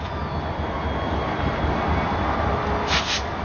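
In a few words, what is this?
diesel locomotive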